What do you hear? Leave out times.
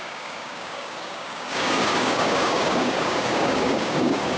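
Heavy thunderstorm rain falling as a steady hiss.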